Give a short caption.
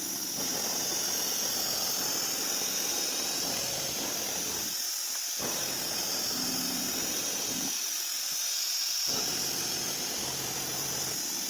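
CNC vertical milling machine's end mill cutting a clamped metal plate: a steady high-pitched spindle and cutting whine with a hiss underneath.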